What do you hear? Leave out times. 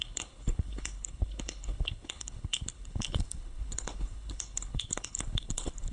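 Wet ASMR mouth sounds: rapid, irregular lip smacks and tongue clicks.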